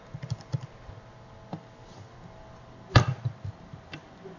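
Computer keyboard keys clicking as a few keystrokes are typed, spaced out rather than in a steady run. The loudest is a sharp click about three seconds in, with another near the end.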